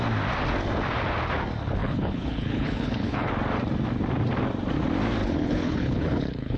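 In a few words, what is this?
motorcycle engine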